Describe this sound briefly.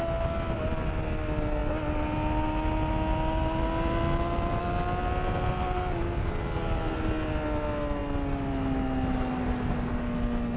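Vehicle engine running at road speed under changing throttle, its note rising and falling gently several times over a steady rush of wind and road noise.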